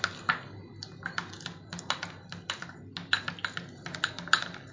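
Silicone spatula stirring cocoa powder and milk into a lump-free paste in a ceramic bowl: a quick, irregular run of clicks and taps against the bowl, about three or four a second.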